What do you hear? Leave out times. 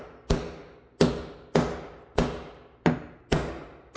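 A body hammer tapping down the high point around a dent in a car's rear quarter panel while a glue puller holds the dent under tension.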